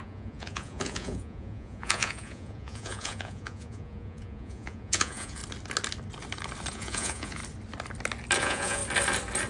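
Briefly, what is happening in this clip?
Small plastic knobs and metal washers tipped out of plastic bags, clicking and clattering onto a tabletop, with the bags crinkling as they are handled.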